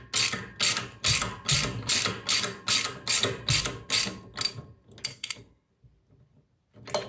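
Socket ratchet clicking in quick strokes, about two or three a second, as it tightens a steam trap capsule down; the clicking stops about five and a half seconds in and resumes briefly near the end.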